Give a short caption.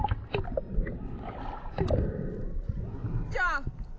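Water sloshing and splashing around a snorkeller, with scattered clicks and knocks.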